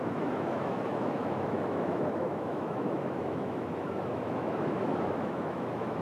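Ocean surf: a steady, even rush of water noise with no single wave standing out.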